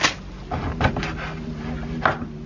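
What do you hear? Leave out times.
A chef's knife slicing king oyster mushrooms into bite-size pieces on a wooden cutting board.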